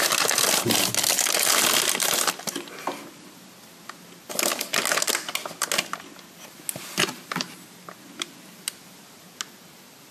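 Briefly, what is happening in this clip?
Clear plastic bag around a welding-wire spool crinkling as a hand grips and handles it. There are two bursts of crackling.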